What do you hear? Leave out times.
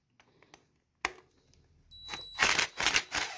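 A cordless driver spinning out screws from a Haldex tractor protection valve body in two short runs, among clicks and knocks of small metal parts handled on a steel workbench.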